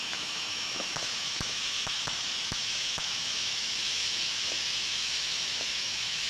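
Distant fireworks going off: six sharp pops in quick, uneven succession over about two seconds in the first half, over a steady high hiss.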